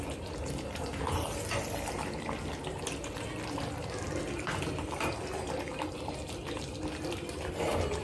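Thick mutton curry sizzling and bubbling in a pressure-cooker pot as a silicone spatula stirs it, with scattered light taps and scrapes of the spatula against the pot. It grows louder near the end.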